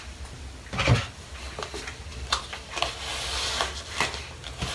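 Soft, faint rustling of a hairbrush being pulled through long hair, in scattered strokes, with a louder dull thump about a second in.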